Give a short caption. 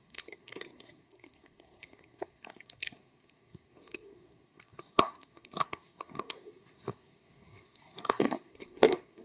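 Pressed Turkestan edible clay tiles being snapped, bitten and chewed close to the microphone.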